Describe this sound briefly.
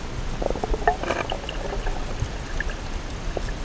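Underwater recording of moving water, muffled.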